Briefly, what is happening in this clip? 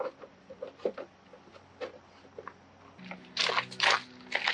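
Hard plastic clicks and knocks as a CIPA clip-on tow mirror housing is worked onto a Toyota Tundra's side mirror, with irregular taps throughout.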